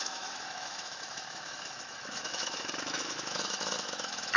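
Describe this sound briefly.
Enduro dirt bike engine running over a steady rush of wind and trail noise while riding a rocky trail, cut by a few sharp, loud knocks.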